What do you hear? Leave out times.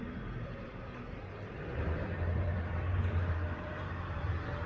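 City street traffic.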